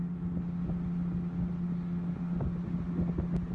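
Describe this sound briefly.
Small motorboat's outboard motor running at a steady cruising speed, a constant even hum, with wind buffeting the microphone underneath.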